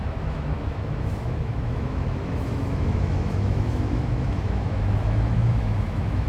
Milano, Italia - WLD. macao, the new center of art and culture
20 July 2012, ~19:00